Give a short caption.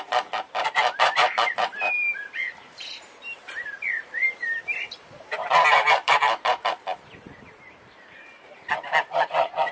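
Domestic geese honking in quick runs of repeated calls, three bouts.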